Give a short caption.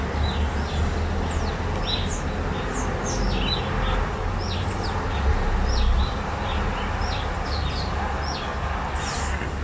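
Birds chirping faintly: many short, irregular chirps, over a low steady hum.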